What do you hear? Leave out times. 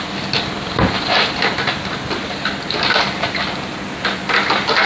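Maine Coon kittens' claws and paws scratching and tapping on a sisal-wrapped cat tree post and its base: scattered, irregular light clicks and scratches.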